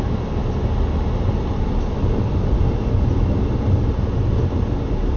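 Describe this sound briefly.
Steady drone of a car driving on the highway.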